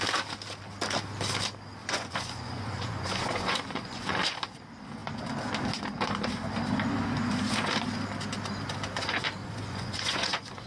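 A clear plastic bag being crinkled and handled, with irregular sharp crackles and clicks, over a steady low hum.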